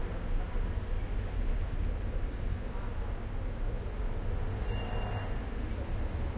Marseille (distant)
City, Distant, Marseille